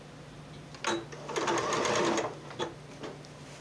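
Sewing machine with a walking foot stitching through the layers of a quilt in one short run of about a second, with a few clicks before and after it, over a faint steady hum.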